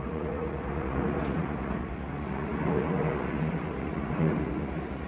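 Steady low rumble of a train passing close by, with a low hum running through it.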